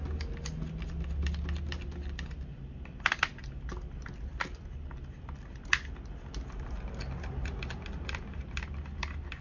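Small Phillips screwdriver backing screws out of a DJI Mini 2 drone's plastic shell, with fingers handling the shell: scattered light clicks and ticks, a few sharper clicks a little over two and a half seconds in and about five and a half seconds in.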